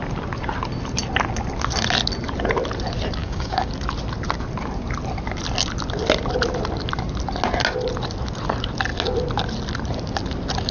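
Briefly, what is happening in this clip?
Dog chewing raw meat and organs with its mouth open: irregular wet smacks and crunching clicks.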